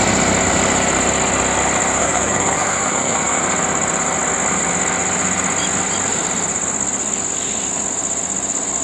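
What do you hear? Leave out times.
A minibus engine climbs in pitch as the bus pulls away.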